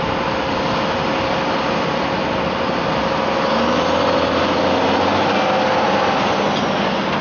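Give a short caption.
Heavy diesel trucks and a bulldozer running while moving dirt for a levee.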